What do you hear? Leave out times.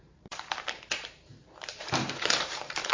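Plastic instant-noodle packet being handled and crinkled by hand: a couple of sharp clicks.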